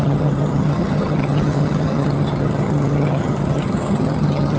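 Steady low background rumble, with a single short knock just after the start.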